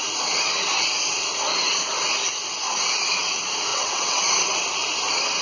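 1/24-scale Formula Truck slot cars racing round a multi-lane track: a steady whirring hiss of their small electric motors running in the slots, swelling and fading a little as the cars pass.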